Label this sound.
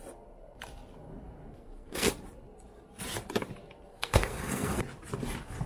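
cardboard box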